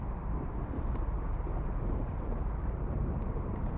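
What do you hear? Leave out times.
Thunderstorm ambience: a steady low rumble under a constant hiss, with scattered faint ticks throughout.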